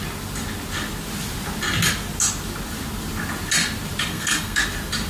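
A few faint, irregular clicks and taps from the hand-push seeder's metal handle and frame as the handle is handled and set in position, over near-silent room tone.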